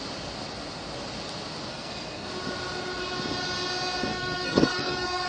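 Ship's horn sounding one long steady blast that starts about two and a half seconds in and is still going at the end, over a steady background rush. A brief thump about four and a half seconds in.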